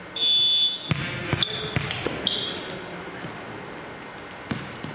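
A referee's whistle blows once, a single sharp blast of about half a second, the signal to serve. Then a volleyball is bounced several times on the hardwood gym floor, with a couple of brief high squeaks and another knock or two near the end.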